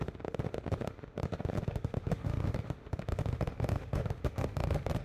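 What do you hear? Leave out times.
Consumer fireworks going off in a dense, unbroken barrage.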